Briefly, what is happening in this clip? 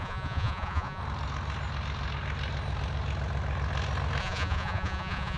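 Class 37 diesel locomotive (97304) with its English Electric V12 engine working under power, a deep steady drone growing steadily louder as the train approaches.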